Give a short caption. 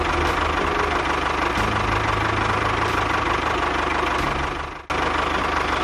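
Steady tractor-engine running sound, as of a mini toy tractor.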